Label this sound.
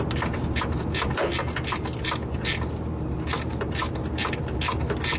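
ratchet wrench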